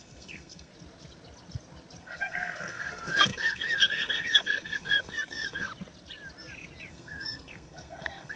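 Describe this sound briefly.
Young European rollers calling from the nest cavity in bouts of repeated calls.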